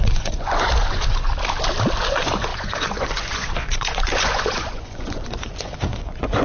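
Splashing and sloshing water as a hooked redfish (red drum) thrashes beside a kayak and is lifted out, with a few sharp splashes among irregular dripping and trickling. Wind buffets the microphone throughout.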